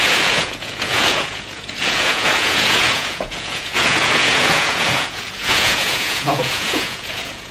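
Wrapping paper being torn and crumpled off a present, in a series of loud crackling rips.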